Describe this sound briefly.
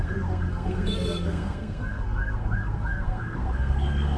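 Emergency vehicle siren sounding over busy street traffic.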